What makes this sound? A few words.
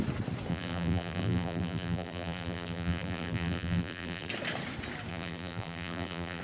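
horse hooves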